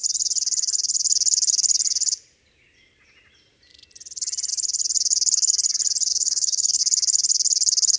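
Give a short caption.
River warbler singing its long, even, high-pitched reel.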